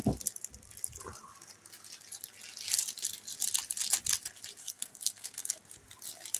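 Plastic candy packaging crinkling and crackling with quick, irregular rustles as a package of Peeps is worked open one-handed.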